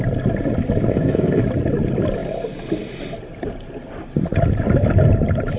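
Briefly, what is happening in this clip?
Scuba diver breathing through a regulator underwater.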